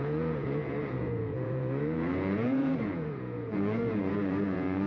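Snowmobile engine revving as it is ridden through deep powder snow, its pitch climbing and dropping with the throttle, with one big rise and fall about two and a half seconds in.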